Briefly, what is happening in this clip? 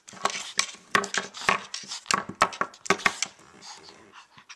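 Boston terrier panting and growling in rapid, rasping bursts, three long spells separated by short pauses.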